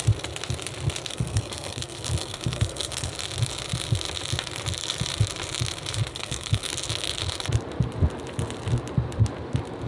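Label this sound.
forge fire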